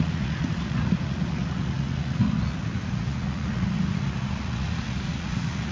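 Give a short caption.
Diesel engine of farm machinery running steadily, with a few light knocks.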